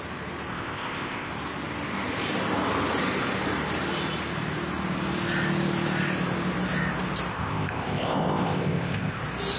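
Motor vehicle engine running with traffic noise, swelling louder twice in the middle, with one sharp click about seven seconds in.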